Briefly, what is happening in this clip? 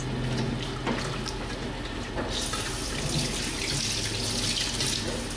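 Silicone-coated wire whisk stirring milk, water and butter in a stainless steel saucepan as it heats towards the boil: a steady liquid swishing over a low hum, with a couple of sharp clicks of the whisk on the pan.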